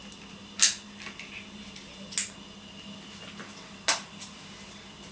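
Three short, sharp clinks about a second and a half apart over a faint steady hum, like dishes or cutlery being handled off to the side.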